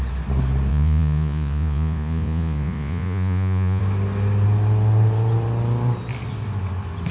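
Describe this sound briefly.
A motor vehicle's engine with a low steady rumble.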